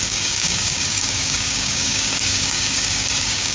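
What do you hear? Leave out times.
Broccoli florets and chopped garlic frying in olive oil in a nonstick pan: a steady sizzle with a few faint pops.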